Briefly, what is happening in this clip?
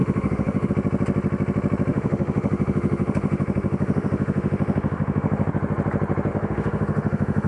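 Motorcycle engine idling with a steady, even beat.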